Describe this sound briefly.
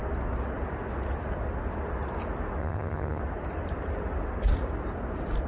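Scattered short, high-pitched chirps and ticks from small songbirds coming to a hand for sunflower seeds, over a steady low wind rumble on the microphone.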